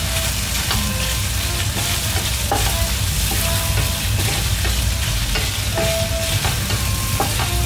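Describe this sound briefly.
Sliced meat and chopped garlic sizzling steadily in hot oil in a frying pan, stirred and turned with a wooden spatula that scrapes and taps against the pan again and again.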